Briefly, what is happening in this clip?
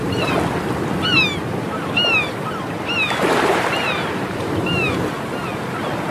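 Ocean surf.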